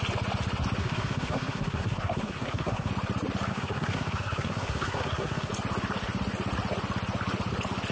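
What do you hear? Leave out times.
Floodwater flowing fast over a road and through fields: a steady rushing of water with a low, pulsing rumble underneath.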